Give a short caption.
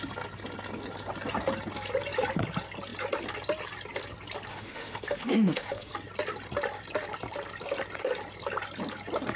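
Water sloshing and splashing in a plastic bucket as a hand stirs in lumps of caustic soda to dissolve them.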